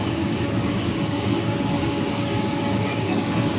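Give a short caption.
Steady, unbroken machine noise in an indoor ball-play arena: the blowers that drive the foam-ball tubes and funnels, with a faint steady hum over it.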